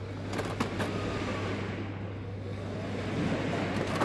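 Sharp plastic clicks and knocks as the rear duplex-unit cover of a laser printer is unlatched and swung open, a cluster of clicks about half a second in and another near the end, over a steady low hum.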